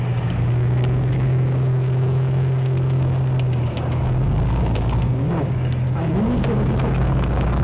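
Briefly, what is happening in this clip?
T-34 tank's V12 diesel engine running loud and steady as the tank drives past.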